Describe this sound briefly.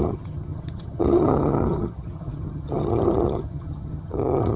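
Black cat purring as it is stroked on the head.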